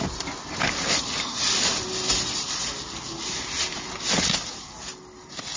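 Objects being handled and rummaged through inside a car: light rustling with a sharp knock about half a second in and a louder click or knock about two thirds of the way through.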